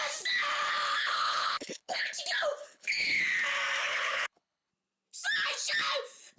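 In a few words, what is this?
child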